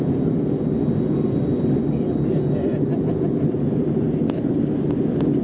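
Steady in-cabin noise of an Airbus A320neo in flight: an even, low rush of airflow and engines. A few faint clicks come in during the second half.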